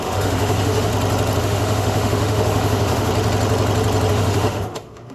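Janome M7 sewing machine stitching a seam through a pinned patchwork quilt block, running at a steady fast speed. It starts at once, reaches full speed within about half a second, and stops about four and a half seconds in.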